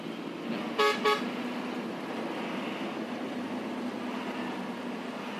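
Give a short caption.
Vehicle horn sounding in traffic.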